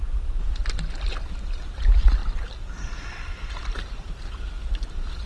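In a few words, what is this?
stream water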